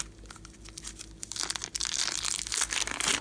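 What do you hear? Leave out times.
Hands stretching, folding and squeezing soft glossy slime, giving sticky crackling and popping.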